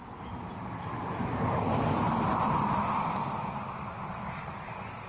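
A vehicle passing by: its noise swells to a peak about halfway through and then fades away.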